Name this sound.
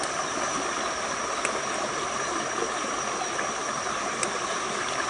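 stream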